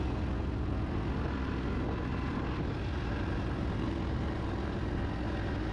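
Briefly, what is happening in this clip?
Can-Am ATV engine running steadily while riding.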